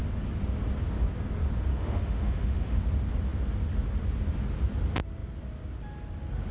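Steady low rumble of wind buffeting the microphone over the running ferry, with one sharp click about five seconds in.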